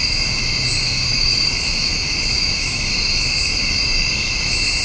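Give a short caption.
Steady high-pitched trilling of a chorus of crickets and other insects in woodland at dusk.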